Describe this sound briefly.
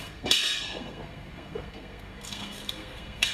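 Wet slurping and swishing of red wine in a taster's mouth, air drawn through the wine in a few short bursts.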